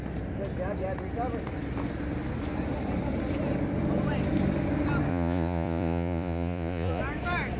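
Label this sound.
engine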